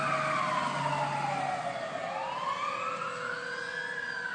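Fire truck siren wailing, its pitch sliding slowly down over about two seconds, then rising and falling again.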